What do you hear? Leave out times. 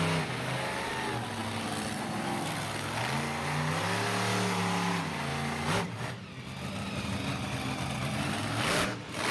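Monster truck engine revving hard, its pitch rising and falling again and again.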